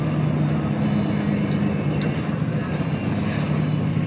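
Heavy truck's diesel engine running steadily at low road speed, a continuous low drone heard from inside the cab.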